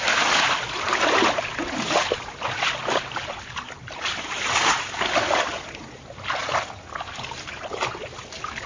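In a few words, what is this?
footsteps in water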